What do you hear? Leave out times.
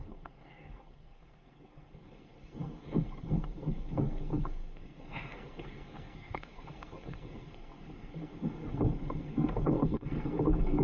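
Water slapping and lapping against a kayak hull in a small chop, in short irregular splashes.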